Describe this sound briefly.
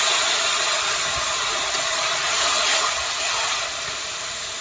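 Parboiled taro leaves and prawns tipped into hot oil and fried onion, garlic and spices in an iron kadai.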